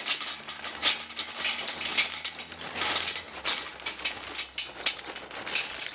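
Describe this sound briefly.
Charcoal briquettes pouring from a paper bag into the steel charcoal ring of a Weber Smokey Mountain smoker, clattering against the grate and each other in a dense, uneven run of clicks as the ring fills.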